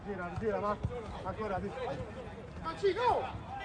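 Men's voices calling and shouting across a football pitch during play, with a single thud of the ball being kicked about a second in.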